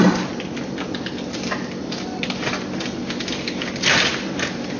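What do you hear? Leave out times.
Plastic sausage packaging crinkling and tearing open by hand: a run of crackles and clicks.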